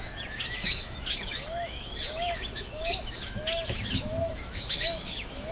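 A flock of feeding birds, red-cowled cardinals among them, chirping and twittering in many short high calls. From about a second in, a dove coos in a steady series of low notes, about two a second.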